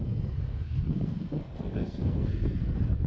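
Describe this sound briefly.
Strong wind buffeting the microphone in a steady low rumble, over the wash of choppy waves against a small fishing boat's hull.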